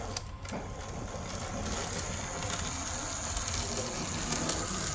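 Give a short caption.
Märklin Z-scale V36 model diesel locomotive running along the track: its tiny electric motor and gear train whirring steadily, with a few light clicks from wheels on the rails.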